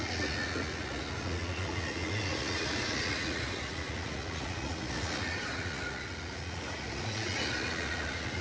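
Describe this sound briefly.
Double-stack container freight train passing close by at speed: a steady rumble of steel wheels on rail.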